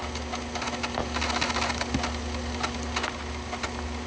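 External USB 3.5-inch floppy drive reading a disk, heard close up: a steady low hum with irregular little ticks and buzzing noises over it, and one sharper click about a second in.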